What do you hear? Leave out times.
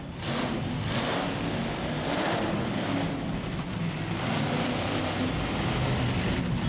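A monster truck's engine running loud and revving as the truck drives around a dirt arena floor.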